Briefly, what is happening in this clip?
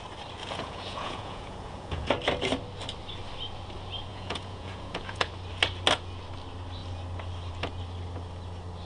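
Crinkling and sharp clicks of a vinyl decal and its paper backing being handled and peeled, over a steady low hum.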